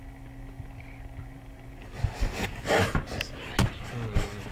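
A low steady hum. After about two seconds come rustling handling noises close to the microphone, then one sharp, loud click a little before the four-second mark, with a few softer knocks after it.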